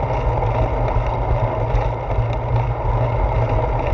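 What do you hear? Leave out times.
Steady wind and road noise picked up by a handlebar-mounted GoPro Hero 4 on a moving bicycle rolling along a concrete path, with a constant low rumble and many small ticks and knocks from the bike's vibration.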